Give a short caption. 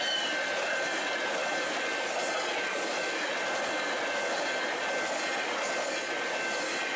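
A 12-car GO Transit push-pull commuter train passing at speed over a grade crossing, its bilevel coaches' wheels rumbling and clattering on the rails.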